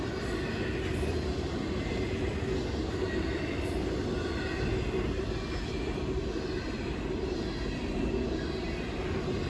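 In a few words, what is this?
freight train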